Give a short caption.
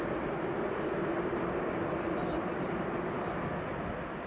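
Jet engine noise from a Boeing 737-800's CFM56-7B turbofans as the airliner slows on the runway after landing.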